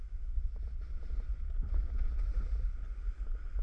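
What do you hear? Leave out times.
Wind buffeting an action camera's microphone as a snowboard slides and carves through powder snow: a steady, rough rumble.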